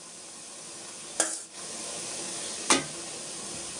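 Kitchen utensils clinking against a stainless steel mixing bowl as thick fish-curry paste is scraped out of it: two sharp clinks about a second and a half apart, over a steady hiss.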